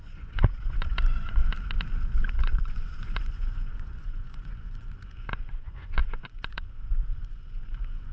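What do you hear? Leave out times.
Mountain bike descending a dirt trail at speed: wind rumbling on the bike-mounted action camera's microphone, with frequent clicks and rattles from the bike over rough ground.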